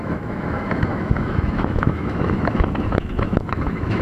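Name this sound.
roller coaster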